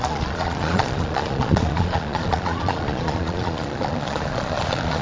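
Horses' hooves clip-clopping on the road as a pair of carriage horses trots past drawing a carriage, a quick run of sharp hoof strikes over a murmur of crowd voices.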